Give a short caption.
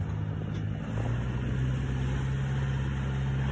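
A small harbour ferry boat's engine running under way.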